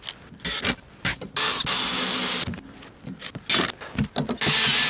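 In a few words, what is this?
cordless drill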